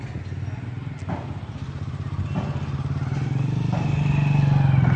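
An engine running with a fast, even throb, growing louder toward the end.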